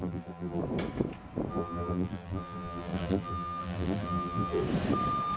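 Yale GLP065T LPG forklift running as it drives in reverse, its reversing alarm sounding a steady string of short, even beeps a little under a second apart from about one and a half seconds in, over the engine's running and rattling.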